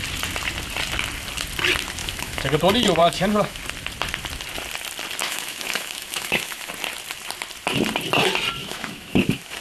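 Pork belly slices sizzling and spattering in a hot iron wok, with a metal ladle clinking and scraping as it stirs them; the fat is being fried out over high heat.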